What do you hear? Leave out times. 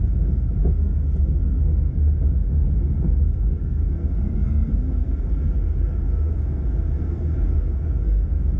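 A car driving slowly, heard from inside the cabin: a steady low rumble of engine and road noise.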